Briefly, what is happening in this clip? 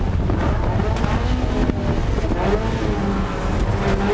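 Spec Miata race car's four-cylinder engine heard from inside the cockpit, running hard at racing speed over steady wind and road noise.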